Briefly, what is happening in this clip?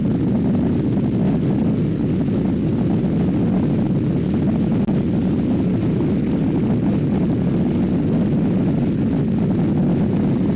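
Zenit rocket's first-stage engines heard from the ground during ascent: a steady, deep rumble.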